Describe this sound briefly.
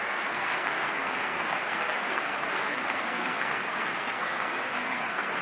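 Large audience applauding steadily, a dense unbroken clapping.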